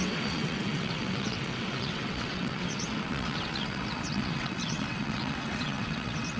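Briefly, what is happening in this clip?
A few faint bird chirps.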